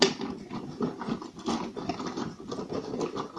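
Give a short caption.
Gear train of a hand-turned model of the Antikythera mechanism, clicking and rattling continuously as it runs the sun and moon pointers around the dial, with a few sharper clicks here and there.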